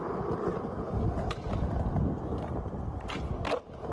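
Skateboard wheels rolling over rough concrete, a steady rumble. A sharp clack comes about one and a half seconds in, and a louder one near the end.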